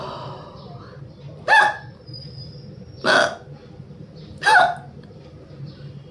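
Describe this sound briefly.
A woman hiccuping.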